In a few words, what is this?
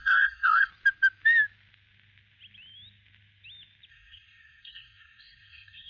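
whistle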